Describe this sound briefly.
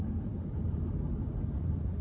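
Motorboat engine running steadily with a low hum, with wind noise on the microphone.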